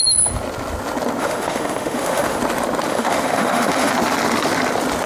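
Mountain bike tyres rolling and crunching over a gravel track as riders approach and pass close by. The noise is scattered with many small clicks and grows slowly louder, after a brief low rumble at the start.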